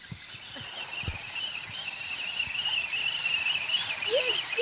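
Electric motor whine of a radio-controlled 4x4 truck, high-pitched and wavering slightly, growing steadily louder as it drives closer.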